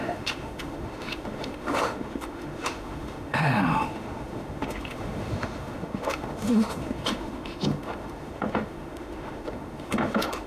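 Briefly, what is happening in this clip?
Close-up eating sounds: chewing, smacking and sucking at chicken legs in curry with rice eaten by hand, with many small clicks of the mouth.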